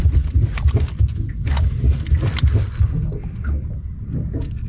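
Wind gusting on the microphone, with a scattering of sharp knocks and taps that are densest in the first three seconds and thin out after.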